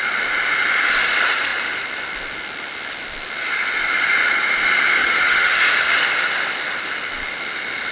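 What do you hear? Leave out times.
Ocean surf breaking and washing close by in shallow water, swelling and easing several times.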